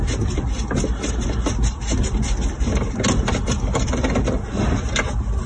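Small hand ratchet clicking in quick, uneven runs while a 7 mm dash-panel bolt is backed out, with two louder clicks about three and five seconds in.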